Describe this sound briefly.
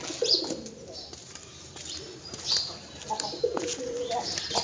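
Domestic pigeons cooing.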